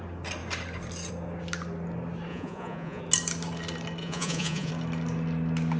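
Plastic potato ricer squeezed by hand, pressing pandan batter into strands that drop into a bowl of ice water: scattered light clicks and clinks, with one sharp click a little over three seconds in. A steady low hum runs underneath.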